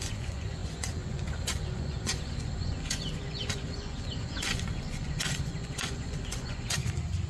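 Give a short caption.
Irregular sharp snaps and knocks of hand garden work: leafy green plants having leaves broken off and a hoe striking the soil, over a steady low hum.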